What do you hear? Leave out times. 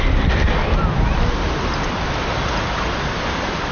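Steady wind on the camera microphone over a haze of sea surf.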